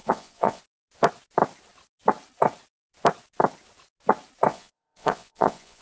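Heartbeat heard through a stethoscope: paired lub-dub thumps, about one beat a second, with dead silence between.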